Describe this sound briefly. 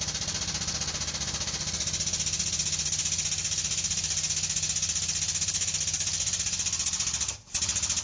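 Powered hydraulic workshop press running under load as its ram pushes a sleeve onto the inner race of a front hub bearing, a loud steady mechanical chatter.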